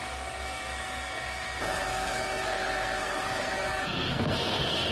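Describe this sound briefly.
Vacuum cleaner running, its hose and nozzle sucking along a truck cab's carpet and floor mats. A steady motor whine over a rush of air shifts abruptly in level and tone a few times.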